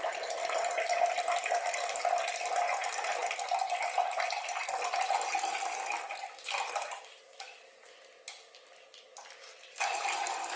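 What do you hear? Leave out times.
Engine coolant pouring out of a KTM RC390 motorcycle engine's open drain-bolt hole into a drain pan: a steady splashing stream.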